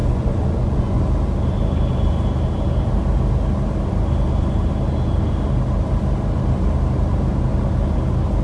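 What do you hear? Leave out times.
Steady low rumble of a car idling in stopped traffic, heard from inside the cabin.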